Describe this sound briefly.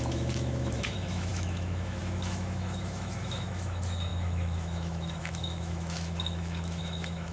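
Battery-powered PeppyPup walking toy dog running on its leash.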